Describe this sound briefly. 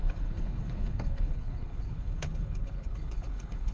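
Mazda T4000 truck's engine and road noise heard from inside the cab while driving, a steady low rumble.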